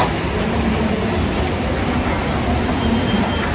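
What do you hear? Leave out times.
KRL Commuter Line electric train running, a steady rumble and hiss of wheels on the track.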